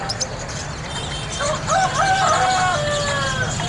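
A rooster crows once, starting about halfway through: a few stepped notes and then a long, slowly falling held note. Faint short high chirps and a steady low hum lie underneath.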